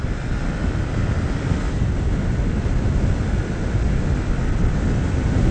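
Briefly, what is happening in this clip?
A motorcycle riding at road speed, wind buffeting the on-board microphone over the engine's running.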